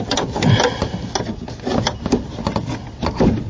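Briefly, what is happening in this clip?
Irregular small clicks, taps and rustles of a hand working among wiring, plastic trim and a rubber duct under a pickup truck's dashboard.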